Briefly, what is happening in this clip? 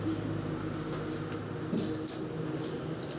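Light, irregular clicking of a computer keyboard.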